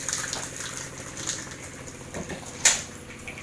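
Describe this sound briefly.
A cow urinating onto a concrete floor.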